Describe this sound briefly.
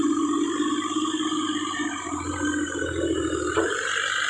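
A mini excavator's engine running steadily while it digs debris.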